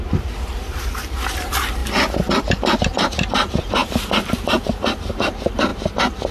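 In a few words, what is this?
bee smoker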